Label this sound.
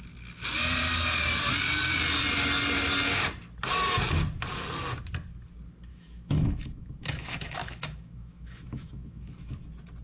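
cordless drill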